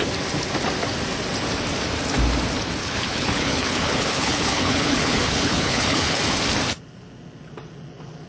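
Hurricane wind and driving rain make a loud, dense rush of noise, with a single low thump about a third of the way in. About six and a half seconds in it cuts off abruptly to a much quieter rush of wind and rain.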